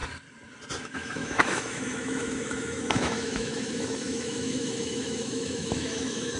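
1986 Crane Radcliffe toilet tank refilling after a flush: the Fluidmaster 400 fill valve lets in water with a steady hiss and a faint steady hum. A few knocks come in the first couple of seconds.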